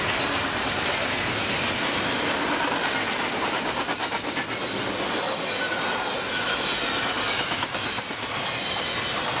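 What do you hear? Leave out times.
Double-stack container well cars of a freight train rolling past at speed: a steady rumble and clatter of steel wheels on the rails, with short high squeals coming and going throughout.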